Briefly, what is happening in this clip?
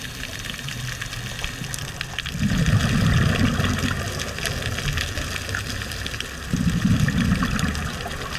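Scuba diver breathing through a regulator underwater.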